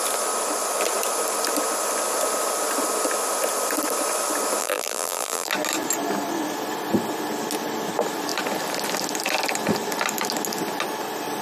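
Steady hiss of a simmering pot on a gas burner. After a cut about five and a half seconds in, a spoon clinks and scrapes against a small glass bowl in scattered taps.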